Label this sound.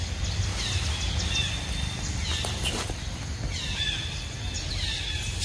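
bird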